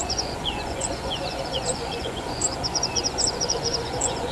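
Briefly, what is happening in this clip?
Natural outdoor ambience.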